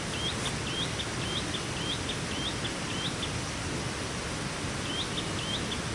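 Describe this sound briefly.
Heavy rain falling steadily, a loud, even hiss.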